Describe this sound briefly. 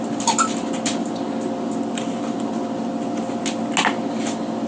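A few light clicks and taps of plastic Play-Doh toy pieces being handled, over a faint steady hum.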